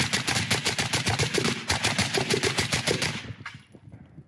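Suppressed rifle in 300 Blackout firing 147-grain supersonic rounds in a rapid string of shots, a magazine dump that stops about three and a half seconds in as the magazine runs empty.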